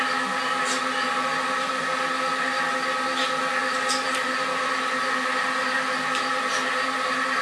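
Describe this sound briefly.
A steady machine hum made of several held tones, unchanging in level, with a faint even high-pitched chirping over it.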